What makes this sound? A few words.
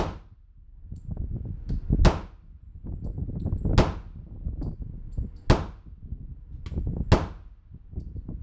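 pistol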